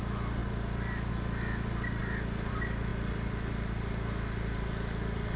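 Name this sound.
vehicle engine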